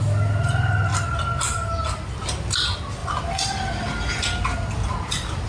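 A rooster crowing twice in the background, each call a long pitched note lasting about a second or more. Over it come chewing and sharp clicks of chopsticks and a spoon against the dishes, the loudest click just before the middle.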